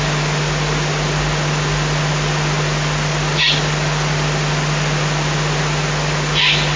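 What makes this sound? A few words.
eagle-owl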